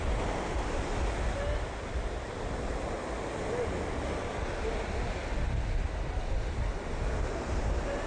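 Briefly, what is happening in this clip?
Small ocean surf breaking and washing up onto the sand in a steady wash.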